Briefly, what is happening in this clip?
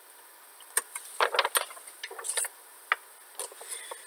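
Scattered light clicks and taps over a steady hiss.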